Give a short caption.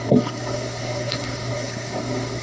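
Push-button switch of a small rotary encoder knob being pressed and released: two pairs of sharp clicks.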